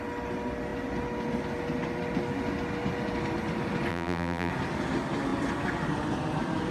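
Electric multiple unit running along the platform: a steady rumble of wheels on rails, with a thin steady whine that fades out about three and a half seconds in.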